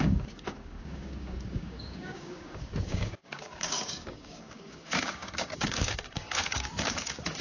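Low road rumble inside a moving pickup's cabin for about four seconds. Then, after a short break, a run of clattering and rattling as tools in a plastic shopping basket are handled.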